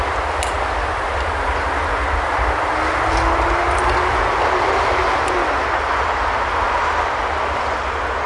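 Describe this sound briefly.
Steady city street traffic noise with a low rumble.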